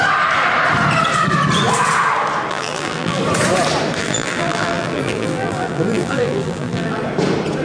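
Large indoor fencing hall ambience: distant voices with scattered thumps and knocks over a steady hum.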